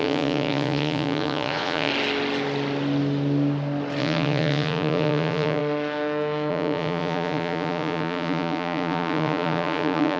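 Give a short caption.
Propeller-driven aerobatic airplane flying a loop overhead: a loud, steady engine drone.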